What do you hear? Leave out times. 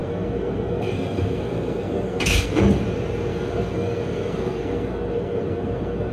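Rail-car toilet with a stainless steel bowl going through its flush cycle: a steady running noise with a hum, three short hissing sprays of rinse water, and two sharp knocks between them.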